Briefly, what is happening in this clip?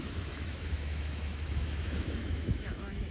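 Wind buffeting the microphone on a breezy seafront.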